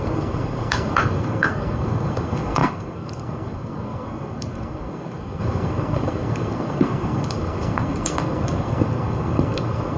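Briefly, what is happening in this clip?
A poodle chewing a beef bone.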